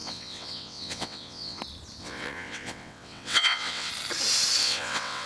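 Ladle clinking against a ceramic bowl about three and a half seconds in, ringing briefly, as braised eggs are set onto the rice. Scattered light clicks and ticks run around it.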